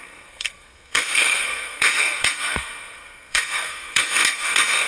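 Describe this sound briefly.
Semi-automatic pistol fired shot after shot, each a sharp crack with a short echo.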